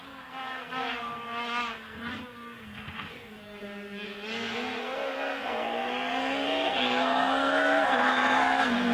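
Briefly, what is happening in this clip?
Honda Civic Type R R3 rally car's naturally aspirated four-cylinder engine at full stage pace, approaching from far off and growing loud as it passes, its note rising and dropping with gear changes and lifts.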